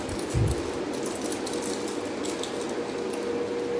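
A small clear plastic packet rustling and crinkling as it is handled and opened by hand, with a few light clicks and a dull bump about half a second in. A faint steady hum runs underneath.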